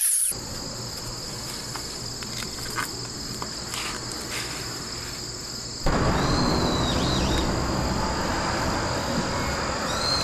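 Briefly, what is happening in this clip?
Makita cordless angle grinder running at speed.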